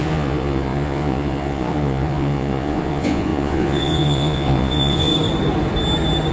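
Beijing Subway Line 6 train pulling into the station and slowing to a stop behind the platform screen doors, with a steady low rumble and hum. A single sharp click comes a little past halfway. A thin high squeal follows and lasts until the train stops.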